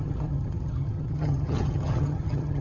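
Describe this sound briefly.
Low, steady road and engine rumble inside a moving car's cabin.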